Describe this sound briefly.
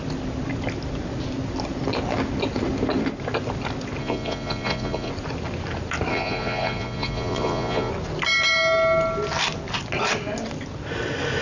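Crunching and chewing of crispy battered fried mushrooms, with many short crackly bites throughout.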